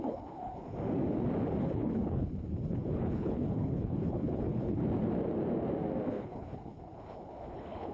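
Wind rushing over an action camera's microphone in flight, a heavy low buffeting that swells about half a second in and eases off about two thirds of the way through.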